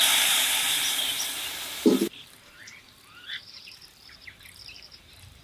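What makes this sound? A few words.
embers hissing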